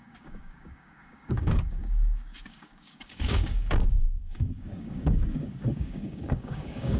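Knocks, thuds and rustling inside a car cabin as people climb into the front seats and settle in.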